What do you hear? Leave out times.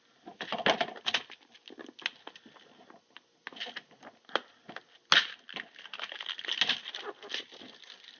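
A knife cutting the plastic seal of a clear plastic case of screws and hands working the case open.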